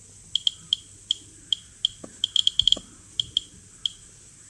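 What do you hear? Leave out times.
Geiger counter dosimeter clicking from its speaker, one short high click per particle detected by its mica-window Geiger–Müller counter, at irregular random intervals.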